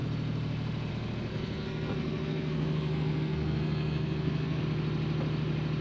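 Wooden river cruiser's inboard engine running steadily under way, a constant low drone that grows a little stronger about one and a half seconds in.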